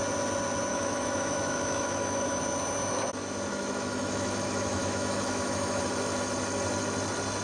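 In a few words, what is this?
milling machine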